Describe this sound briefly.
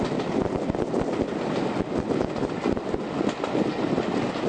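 A Class 35 'Hymek' diesel-hydraulic locomotive with its Maybach engine working as it hauls a train, heard from an open window of a coach behind it. It makes a steady, unbroken rumble that blends the engine with the wheels running on the track.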